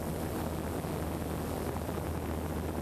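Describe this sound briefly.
Multirotor drone's motors and propellers running with a steady, loud hum, picked up by the onboard camera's microphone, with wind rushing on the microphone.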